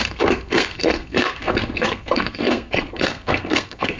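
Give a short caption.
Close-miked chewing of a fried Korean corn dog with its crisp, sugar-coated batter crust and cheddar cheese sauce: rapid, irregular crunching.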